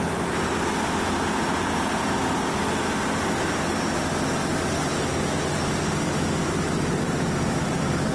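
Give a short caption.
John Deere 6090HF485 inline-six diesel engine of a Magnum MMG320 generator set running steadily.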